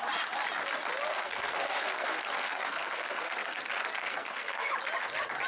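Studio audience applauding: a dense, steady patter of many hands clapping, with some laughter mixed in.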